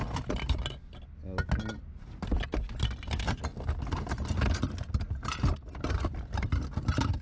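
Small trinkets in a cardboard box—keychains, little glass and plastic cases, metal odds and ends—clinking and rattling against each other as a hand rummages through them.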